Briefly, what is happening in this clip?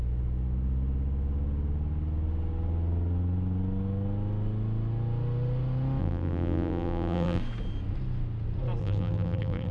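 Turbocharged 2-litre flat-four of a Subaru Forester SG5 accelerating hard, heard from inside the cabin.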